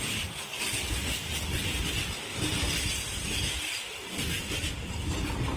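Freight train of covered wagons rolling past close by: a continuous rumble and clatter of steel wheels over the rails, with rapid irregular clicks from the wheels crossing rail joints.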